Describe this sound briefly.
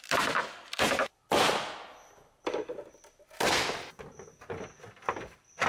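Hollow green bamboo poles knocking and clattering as they are handled and laid down: a series of sharp knocks, several of them loud with a short ringing after them.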